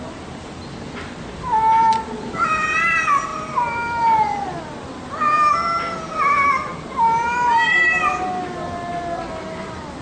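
Cats caterwauling at each other in a standoff: long, wavering yowls that slide down in pitch, in several bouts. This is the threat call of two cats squaring up to fight.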